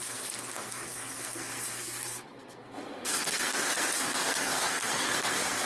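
Wire-feed (MIG) welder arc crackling and sizzling as a bead is laid on a steel tube joint. It starts after a short gap about three seconds in, following a fainter hiss.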